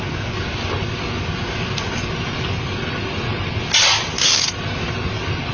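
A revolver being handled over a steady low rumble: two short, sharp noises from the gun about three and a half seconds in, half a second apart.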